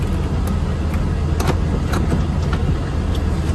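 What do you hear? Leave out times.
Steady low engine hum.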